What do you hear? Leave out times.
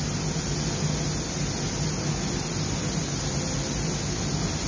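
Steady hiss of a compressed-air paint spray gun spraying panels, over a steady low hum.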